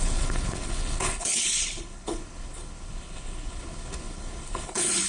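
A manual four-pole bypass changeover switch in a distribution box being thrown by hand to move the house supply onto inverter backup power: two sharp snaps about three and a half seconds apart, with a few faint ticks before the first.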